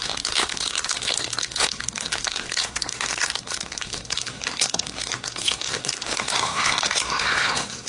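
Plastic gummy-snack bag crinkling and crackling as it is handled: a dense, irregular run of sharp crackles, loudest at the start.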